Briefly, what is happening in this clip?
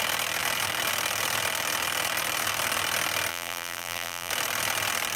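Cordless 20-volt DeWalt impact wrench hammering continuously on an inner lug nut of a truck wheel.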